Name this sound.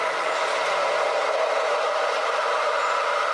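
water pump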